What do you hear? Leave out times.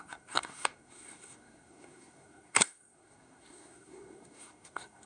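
Hard plastic clicks, snaps and scrapes of a polymer pistol holster with an automatic safety lock as a CZ 75-style BB pistol is pushed in, latched and released.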